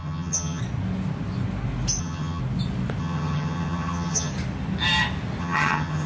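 Caged hill myna calling: a few brief, high squeaks, then two louder, wavering calls near the end. A steady low hum runs underneath.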